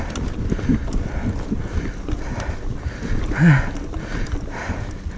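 Mountain bike rolling down a rough dirt trail: wind buffeting the microphone and the bike rattling over the ground, with the rider breathing hard in quick regular puffs and one short voiced exhale about three seconds in.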